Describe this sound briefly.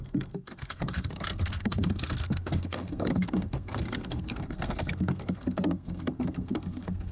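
Water slapping and splashing against a plastic kayak hull close to the microphone: a loud, dense, irregular patter of small knocks and splashes over a low rumble.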